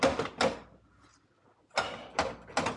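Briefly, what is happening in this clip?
Irregular metallic clicks and clanks of hand tools working on the exhaust pipe flange and heat exchanger joint.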